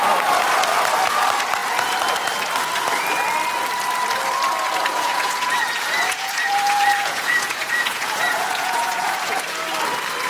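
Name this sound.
audience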